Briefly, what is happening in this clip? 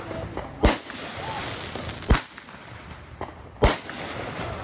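Aerial fireworks going off overhead.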